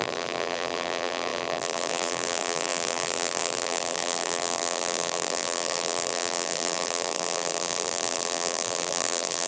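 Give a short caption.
Airbrush spraying paint: a steady hiss of air.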